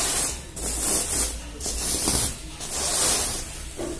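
A hand brushing across a reversible sequin cushion cover, the sequins flipping with a crisp swish on each stroke, several strokes in a row.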